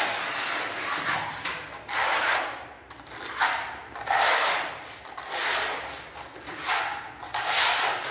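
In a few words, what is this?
hand sanding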